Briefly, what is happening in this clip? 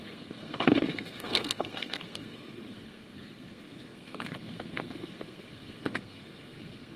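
An aluminium mess tin and its lid being handled: light metallic clinks, knocks and scrapes.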